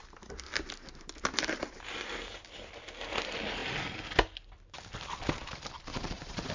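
Packing tape being sliced and torn off a cardboard shipping box with a utility knife, the tape and cardboard tearing and crinkling. A sharp crack about halfway through and another near the end.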